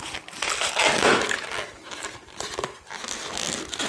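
Latex 260 twisting balloon rubbing and squeaking against itself and the fingers as it is knotted and twisted by hand: irregular crinkly scrapes, the loudest about a second in.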